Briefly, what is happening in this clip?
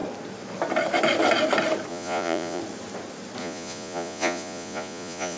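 Wooden spoon stirring sliced shallots, garlic and thyme as they sweat in a stainless steel saucepan, scraping the pan with a soft sizzle underneath.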